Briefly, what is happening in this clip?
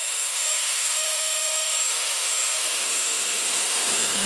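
Small angle grinder with a cutting disc cutting through the corrugated steel wall of a shipping container, its motor whine wavering up and down as the disc works through the steel.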